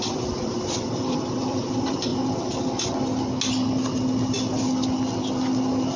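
Block of cheddar cheese being grated on a handheld grater with a metal blade, in short irregular scraping strokes. A steady low hum runs underneath.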